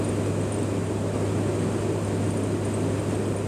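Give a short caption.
Steady drone of a KC-130J Hercules tanker's four turboprop engines and propellers, heard from inside the aircraft during aerial refuelling: a constant low hum over dense rushing air noise, with no change in pitch or level.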